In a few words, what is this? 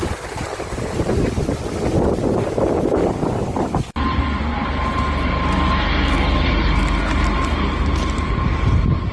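helicopter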